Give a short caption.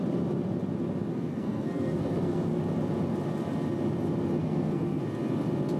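Boeing 737-800's CFM56-7B jet engines at takeoff thrust, heard from inside the passenger cabin.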